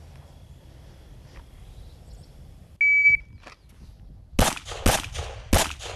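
A shot timer's start beep, one steady high tone, then about a second and a half later four shots from a Smith & Wesson M&P M2.0 Core pistol, about half a second apart: a controlled pair on each of two targets, drawn from the holster.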